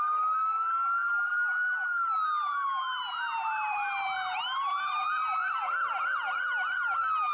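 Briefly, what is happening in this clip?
Several police and ambulance sirens sounding at once.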